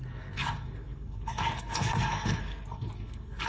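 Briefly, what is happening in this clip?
Handfuls of soaked urad dal scooped up and dropped into a steel container: wet, grainy rustling with a few light, irregular knocks of hand and grains against the steel.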